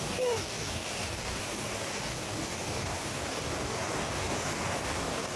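Steady rush of flowing stream water, with one short, louder sound just under half a second in.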